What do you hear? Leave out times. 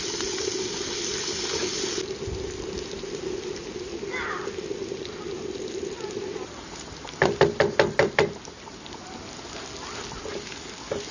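Sliced onions and garlic sizzling in oil in a pan, stirred with a wooden spoon, over a steady hum.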